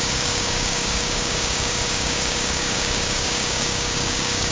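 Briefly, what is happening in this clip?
Steady static hiss from the recording itself, with faint steady hum and tones underneath.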